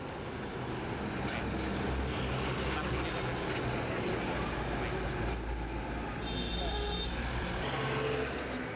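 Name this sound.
car crash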